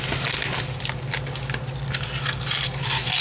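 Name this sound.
chip bag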